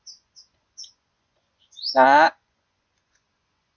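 A few faint, short plastic clicks in the first second as the quick-adjust blade guard of a Sparky angle grinder is worked into its notches, then one short spoken word about two seconds in.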